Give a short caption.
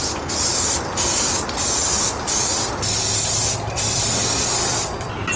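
Aerosol spray can sprayed in a series of short hissing bursts, about eight, the last one the longest, as a coat goes onto a painted plywood box. A knock comes just before the first burst, and a few light clicks after the last.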